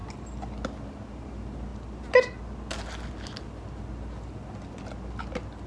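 A border collie chewing kibble, a few faint crunches over a quiet background, with one short, sharp squeak about two seconds in.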